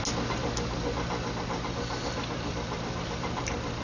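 Needle-nose pliers clicking on the crimped metal rim of a can capacitor: one sharp click about a quarter second in, and fainter ones a half second later and near the end. Underneath, a faint steady whine from an RCA clock radio's clock motor, whose worn shaft bearing makes it sing.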